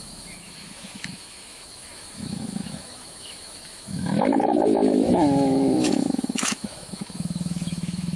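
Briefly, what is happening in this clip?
Mating leopards growling.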